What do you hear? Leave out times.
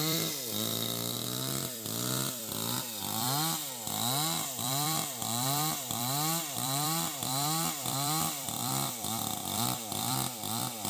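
Two-stroke chainsaw cutting into a log.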